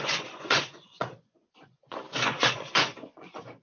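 Wooden four-shaft floor loom being worked: two bursts of clatter about two seconds apart, each a quick run of wooden knocks as the beater is swung against the cloth and the shafts shift with the treadles.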